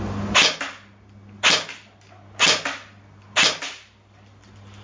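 CYMA MP5 airsoft electric gun firing four single shots about a second apart, each a short sharp snap with a fainter click just after.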